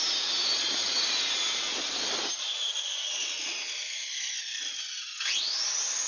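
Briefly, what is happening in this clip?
Small handheld circular saw fitted with a wood-cutting blade, cutting through a wooden board.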